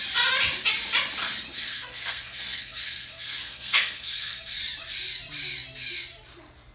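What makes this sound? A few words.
parrot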